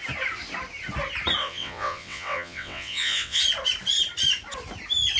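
A flock of five-week-old white meat chickens cheeping and clucking in a brooder. Many short high cheeps overlap, with a run of louder ones about two and a half to three and a half seconds in.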